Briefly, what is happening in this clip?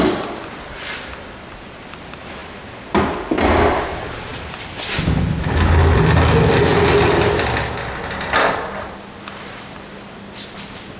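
A sliding interior door being handled.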